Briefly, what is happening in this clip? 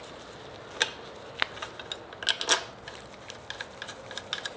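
Scattered small clicks and clinks of metal parts as a motorcycle's stock turn signal indicator is handled and fitted onto its metal mounting bracket.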